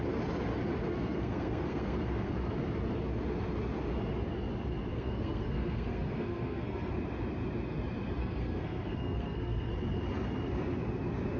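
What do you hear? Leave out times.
R68A/R68 New York subway train approaching through the tunnel.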